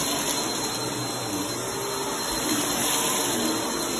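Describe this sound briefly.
Upright vacuum cleaner running steadily on carpet, its rushing noise swelling and easing as it is pushed back and forth.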